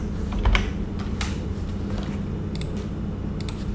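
A few faint, scattered computer-keyboard clicks over a steady low hum.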